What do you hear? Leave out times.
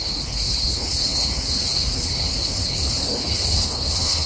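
A chorus of insects singing: a continuous high, shrill buzz that pulses slightly, over a faint low rumble.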